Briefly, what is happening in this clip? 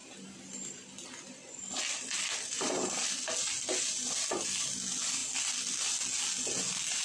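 Grated coconut roasting in hot coconut oil in a non-stick pan, stirred with a spatula.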